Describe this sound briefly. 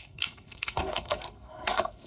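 Plastic stationery packaging being handled and torn open.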